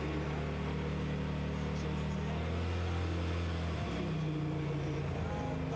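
Off-road vehicle's engine running steadily while driving on sand, its low drone shifting in pitch about two and a half seconds in and again about a second later.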